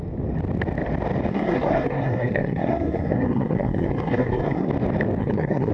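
Wind rushing over the microphone of a camera carried by a skier going downhill, mixed with skis running over packed snow. The rush builds over the first second, then holds steady and loud.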